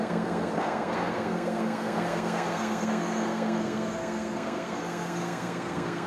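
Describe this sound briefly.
SEPTA Kawasaki LRV subway-surface trolley (K-car) running through an underground station.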